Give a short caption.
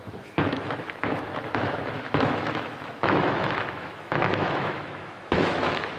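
Aerial fireworks shells bursting in quick, irregular succession, each a sharp bang with a rolling echo behind it.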